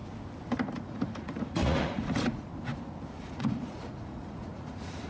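Plastic cabin-filter cassette of a Hyundai Solaris being slid into its housing behind the glovebox: a few light plastic clicks and knocks, a louder scraping rustle a little past one and a half seconds in, and a sharp click about three and a half seconds in.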